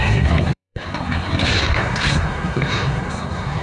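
Wire shopping cart rattling and creaking as it is handled and rolled over wooden boardwalk planks, with sharp clatters near the middle. The audio drops out for a moment about a second in.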